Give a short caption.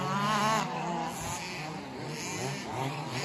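Several electric radio-controlled 2WD buggies racing, their motors whining and the pitch rising and falling over and over as they accelerate and brake.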